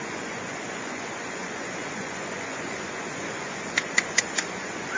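Steady rush of a rain-swollen mountain river in flood, fast turbulent water. About four seconds in come four quick sharp clicks in a row, then two brief high chirps near the end.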